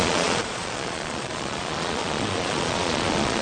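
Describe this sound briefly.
Small ocean waves breaking and washing up on a sandy beach.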